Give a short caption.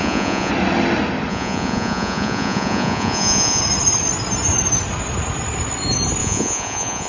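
Diesel Peterbilt 567 garbage truck's engine running as it drives up and pulls alongside.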